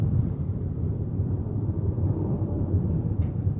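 Steady low background hum of room noise, with no distinct event.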